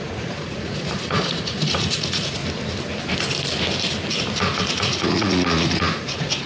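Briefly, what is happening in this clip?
Fillet knife cutting and scraping through the large scales and skin of a whole red porgy on a plastic cutting board.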